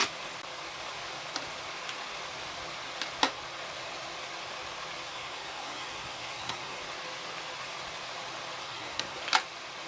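Powder compacts being set into a vanity drawer: scattered short plastic clicks and taps, loudest about three seconds in and again near the end, over a steady hiss.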